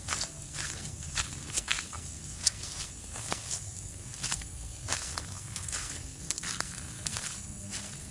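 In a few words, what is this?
footsteps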